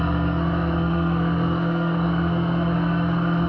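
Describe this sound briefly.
Kawasaki Vulcan S's 649 cc parallel-twin engine running steadily at cruising speed, its note holding one pitch throughout, with a constant rush of wind and road noise.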